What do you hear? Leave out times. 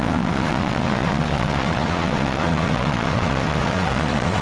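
Swift river water rushing, one steady unbroken noise.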